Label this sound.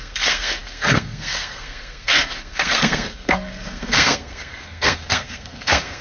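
scraping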